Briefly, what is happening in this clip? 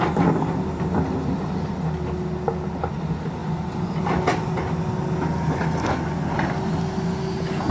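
Tata Hitachi hydraulic excavator working: its diesel engine and hydraulics run steadily, with a whine that comes and goes as the boom and bucket move. The bucket digs into rocky soil.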